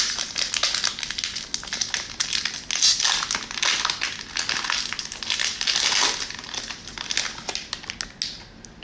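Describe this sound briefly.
Plastic wrapper of a 2021 Donruss football card cello pack crinkling as it is opened by hand.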